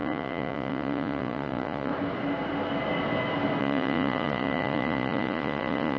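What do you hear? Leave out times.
ÖBB Talent electric multiple unit rolling into the station, its electric traction drive giving a steady whine with a low hum over the rumble of the wheels.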